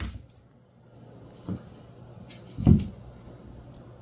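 A few separate dull thumps, some with light clicks on top. The loudest comes about three seconds in.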